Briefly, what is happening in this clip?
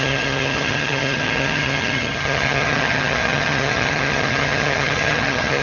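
Bee vacuum running steadily as its hose sucks up honeybees, with the bees buzzing.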